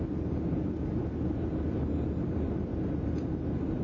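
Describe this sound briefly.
Steady cabin noise inside a Boeing 737-700 in flight: the low drone of its CFM56-7B turbofan engines and the rush of air past the fuselage, heard from a window seat by the wing. It holds level and unbroken throughout.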